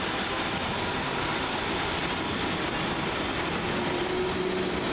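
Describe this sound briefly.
Northern Rail multiple-unit train running past along the platform close by: a loud, steady rumble of wheels on rail with a faint whine above it.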